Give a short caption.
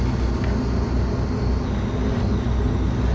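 A steady low rumble with a constant hum in it, unchanging in level throughout.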